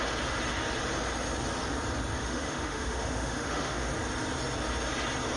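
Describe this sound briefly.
Brazing torch flame burning steadily with an even rushing noise, held on the inlet joint of a new liquid-line filter drier to heat it for silver-solder brazing.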